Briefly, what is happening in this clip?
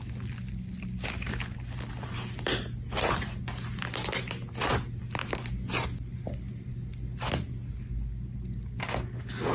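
Thick pink slime stretched and pressed by hand, giving irregular sticky pops and crackles.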